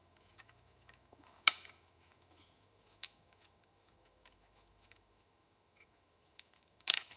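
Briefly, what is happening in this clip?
Dry dead twigs snapping as they are broken off a spruce trunk by hand.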